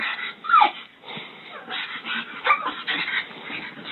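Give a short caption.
A pug whining as it rolls and twists on a bed, against a run of short rustling noises.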